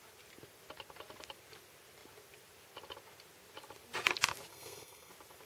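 Kittens scuffling as they play-fight, their paws and claws making scattered light clicks and scratches. A louder cluster of scratchy rustles comes about three and a half seconds in.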